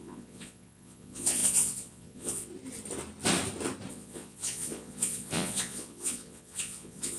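Close-up eating sounds: sharp, irregular crackles of crisp papad being crushed into rice with the fingers and chewed, loudest about one and a half and three and a half seconds in. Faint short low rising-and-falling coos recur about once a second behind them.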